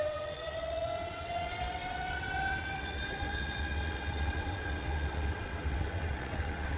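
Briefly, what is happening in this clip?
Norwegian Type 73 electric multiple unit passing close.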